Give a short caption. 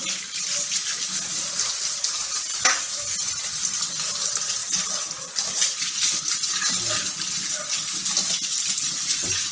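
Kitchen tap running and splashing over radishes being rinsed in a stainless-steel sink.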